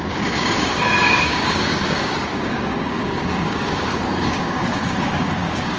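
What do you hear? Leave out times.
Tram passing close by.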